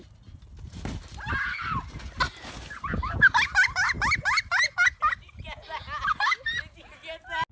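Children on a trampoline: a few dull thumps of bodies landing on the mat, then high-pitched laughing and squealing in quick repeated rises and falls, cut off suddenly near the end.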